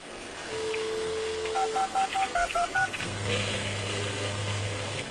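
Telephone dial tone, then seven quick touch-tone key beeps as a number is dialled, followed by a low buzzing tone for about two seconds.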